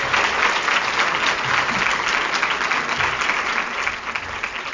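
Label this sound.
audience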